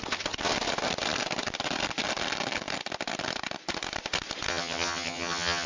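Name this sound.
firecrackers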